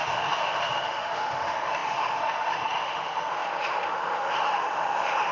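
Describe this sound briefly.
Heljan OO gauge Class 33 model locomotive's Legomanbiffo DCC sound decoder playing a Sulzer diesel engine, running steadily through the model's small speaker.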